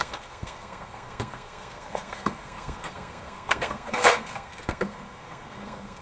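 Handling noise from the phone camera being repositioned over a workbench: scattered light clicks and knocks, with a louder rustling scrape about four seconds in, over a steady hiss.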